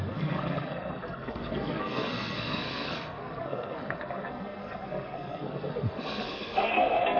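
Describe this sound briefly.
Scuba diver breathing through a regulator, heard underwater.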